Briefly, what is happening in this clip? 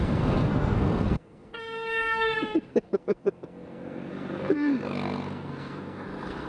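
Motorcycle riding along a gravel road: heavy wind rush on the camera microphone over the engine, which rises in pitch as it pulls through the gears.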